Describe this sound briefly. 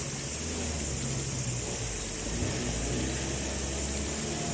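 Steady hiss over a low rumble.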